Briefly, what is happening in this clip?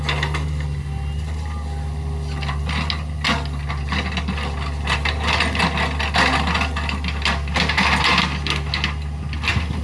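Hitachi mini excavator's diesel engine running steadily under a hydraulic dig.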